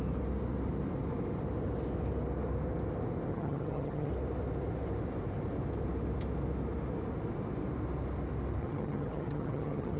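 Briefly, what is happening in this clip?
Steady cabin noise of a jet airliner in cruise: a deep rumble from the engines and the airflow, heard from inside the cabin, with a slow, regular throb low down.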